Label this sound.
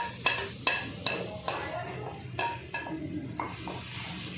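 spatula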